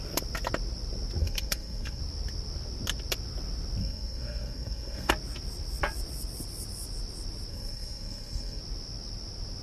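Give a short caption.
Steady, high-pitched chorus of crickets trilling without a break.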